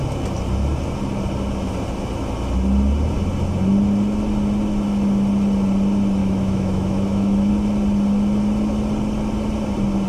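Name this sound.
car engine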